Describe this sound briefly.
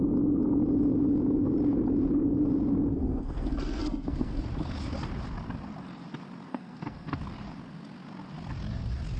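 Wind rushing over a bike-mounted camera's microphone while cycling, with a steady low drone.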